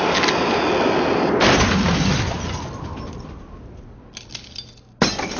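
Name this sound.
crash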